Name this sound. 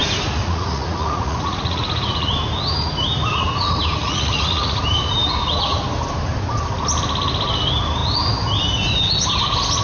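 bird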